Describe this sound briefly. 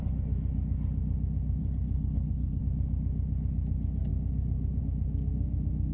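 Subaru's turbocharged flat-four engine idling steadily, heard from inside the cabin.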